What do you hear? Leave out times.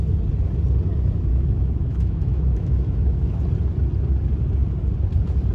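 Steady low rumble of a ferry's engines.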